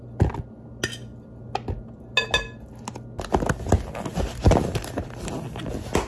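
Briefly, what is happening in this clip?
Kitchen clatter of containers and dishes being knocked, set down and clinked during a fridge clean-out, with a cat meowing now and then.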